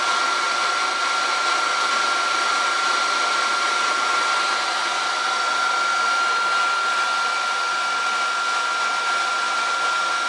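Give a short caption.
Steady whir of fans and rushing air from a powered-up MH-60 Jayhawk helicopter.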